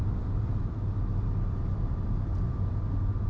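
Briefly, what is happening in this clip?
Steady in-car drone of a Škoda Octavia II's 1.9 TDI four-cylinder diesel cruising at motorway speed, under an even wash of road noise.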